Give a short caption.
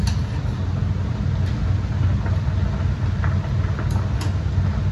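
Stainless steel pot of water at a rolling boil, a steady low rumble, with chopsticks clicking and clinking against the pot now and then.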